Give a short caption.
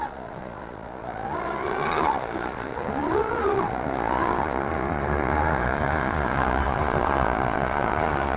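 Radio-controlled speed boat running at speed on a lake: a steady rush of motor and spray.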